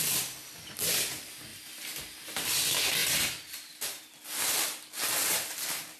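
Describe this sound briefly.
Packing tape being peeled and ripped off a plastic-wrapped cardboard box.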